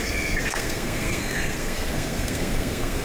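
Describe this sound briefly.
Forest ambience: birds calling.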